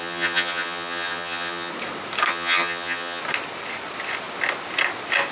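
Small screws being worked out of a plastic action-camera back with a small screwdriver: scattered light clicks and ticks at an uneven pace, a few louder ones about two and a half seconds in and near the end.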